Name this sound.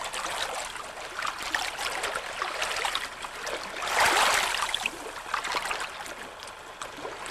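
waves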